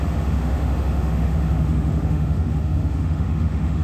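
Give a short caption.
Heavy farm-machinery engine running steadily at a constant speed, a deep hum with a broad hiss over it.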